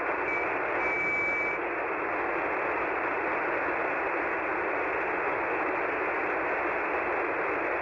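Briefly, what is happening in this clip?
Single-sideband shortwave receiver on the 40-metre band passing steady static hiss, held to the narrow voice passband with no bass or treble.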